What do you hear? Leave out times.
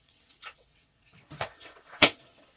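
Plastic drag-chain links clicking and rattling softly as the chain is turned over by hand and laid down on a wooden bench.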